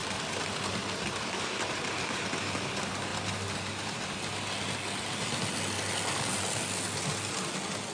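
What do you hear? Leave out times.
Märklin H0 model trains running on metal M track: a steady rattle of wheels clicking over the rails and points, under a faint hum from the locomotive motors.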